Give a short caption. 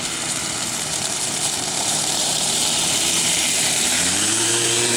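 Kawasaki TH34 two-stroke trimmer engine spinning a 15x10 propeller on a homemade RC plane.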